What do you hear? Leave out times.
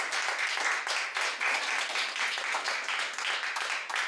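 A small group of people clapping by hand: many irregular claps running together into applause.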